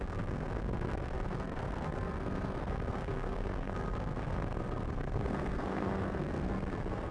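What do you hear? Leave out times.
Electric motor and propeller of an FPV model plane running in flight, a steady droning whine over a rush of noise.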